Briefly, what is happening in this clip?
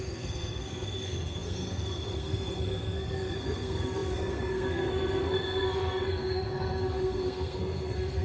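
Norfolk Southern train cars rolling past, a steady low rumble with wheels squealing in several high pitches that come and go.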